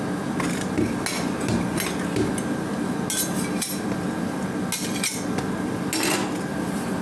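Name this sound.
spatula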